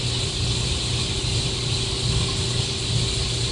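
Steady room noise: a low hum with an even hiss over it and no distinct event, during a pause in speech.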